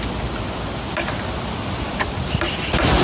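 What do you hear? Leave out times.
Irregular light clicks and taps from handling survey equipment: a handheld data logger and its instrument case. A couple of faint bird chirps sound in the background.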